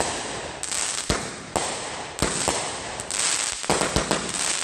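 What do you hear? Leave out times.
Aerial fireworks going off in quick succession.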